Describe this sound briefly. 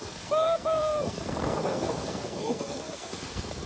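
A rider yells and whoops in about four loud bursts while sliding down a snow-tubing run, over the rushing of the tube on the snow and wind on the microphone.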